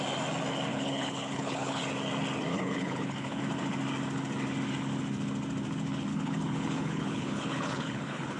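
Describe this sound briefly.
Motor engines running steadily amid a crowd's voices. The sound shifts abruptly several times as the scene changes.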